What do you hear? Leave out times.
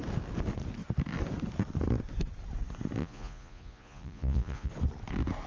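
Wind buffeting the camera microphone: an irregular, gusty low rumble that rises and falls, with no engine running.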